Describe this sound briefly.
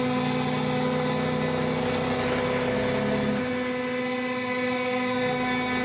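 Truck engine running as the truck drives, heard from inside the cab, with a loud steady drone.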